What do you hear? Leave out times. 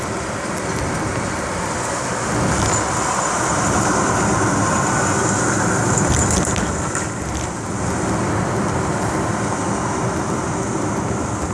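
Steady rumbling rush of a vehicle travelling at speed, heard from on board, with a few brief clicks along the way.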